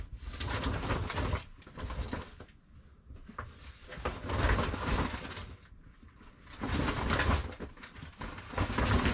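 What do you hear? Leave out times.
Rustling and shuffling of plastic bags and cardboard boxes being handled, in bursts.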